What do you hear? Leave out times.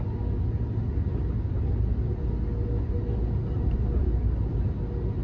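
Steady low rumble inside a moving Amtrak passenger car running at speed, its wheels rolling on the rails, with a faint steady hum over it.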